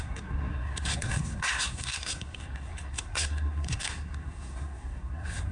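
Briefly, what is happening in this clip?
Handling noise: a scatter of sharp plastic clicks and knocks as the plastic valve body of a Moen Flo smart water monitor is turned over and worked in the hands, over a steady low hum.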